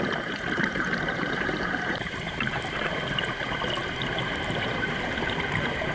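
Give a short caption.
Scuba diver breathing through a regulator underwater: a rush of exhaled bubbles.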